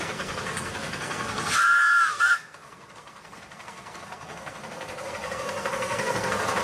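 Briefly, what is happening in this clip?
Miniature steam locomotive hauling a passenger train: running and steam noise building as it comes closer.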